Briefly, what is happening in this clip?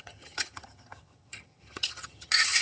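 Hands handling hard plastic containers shaped like a toy refrigerator: small plastic clicks and knocks with short crackly, crinkly bursts, broken by a couple of quiet gaps.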